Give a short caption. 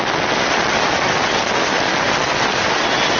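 Heavy rain pouring down on a wet road, a dense, steady hiss.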